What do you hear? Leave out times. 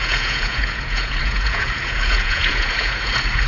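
River water rushing and splashing steadily around a small boat moving on the river, with a low rumble underneath.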